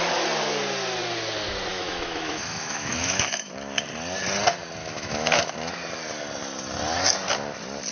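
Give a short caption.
Petrol brush cutter engine revving up and down over and over as it cuts grass, with clicks over the engine sound.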